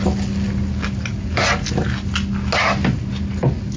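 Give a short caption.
Eating sounds: a fork clicking and scraping in a clear plastic clamshell salad container, with short crackles as the plastic is handled and chewing between them. A steady low hum runs underneath.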